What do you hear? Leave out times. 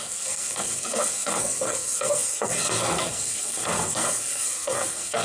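Chopped onion and garlic sizzling in butter in a nonstick saucepan, with a steady high hiss.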